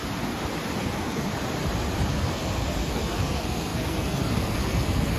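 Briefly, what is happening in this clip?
Steady rushing outdoor noise, with gusts of wind buffeting the microphone and making low rumbles that swell and fade.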